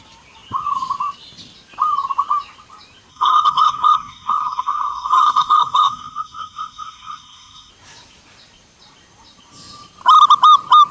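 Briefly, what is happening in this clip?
Zebra doves (perkutut) answering one another with their staccato cooing.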